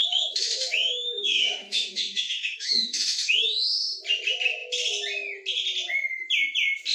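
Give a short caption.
Caged Asian pied starling singing hard and without pause: a chattering jumble of rapid trills and rising and falling whistled notes.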